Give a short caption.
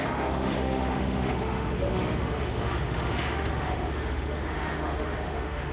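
Boeing P-26 Peashooter's 600-horsepower Pratt & Whitney Wasp radial engine running steadily as the aircraft flies its display.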